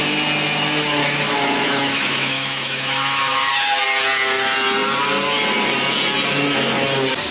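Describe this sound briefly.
Angle grinder with an abrasive disc grinding into rusty car-body steel.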